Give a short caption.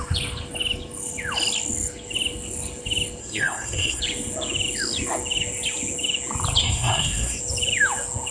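A wild bird and insect chorus: many birds call with short, repeated downward-sweeping whistles and chirps over a steady high insect trill.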